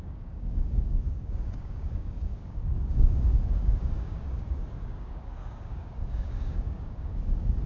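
Wind buffeting the microphone in uneven gusts, a low rumble that swells strongest about three seconds in and again near the end.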